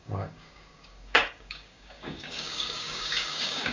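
A sharp click, then water running from a tap for the last second and a half.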